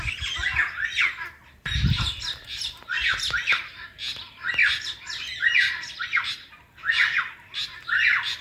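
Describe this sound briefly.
Indian ringneck parakeets chattering: quick runs of short, high chirping calls, nearly continuous. Low rumbles come through a few times.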